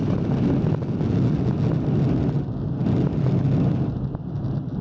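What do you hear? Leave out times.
Cabin noise of an Airbus A330-300 on its takeoff roll.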